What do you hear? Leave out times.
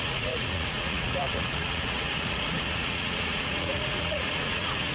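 Lesli All Inclusive 120 firework fountain spraying sparks with a steady hiss.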